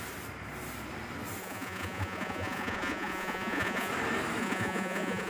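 Road traffic noise: a vehicle passing, a steady rushing rumble that grows to its loudest a little past the middle and then eases off.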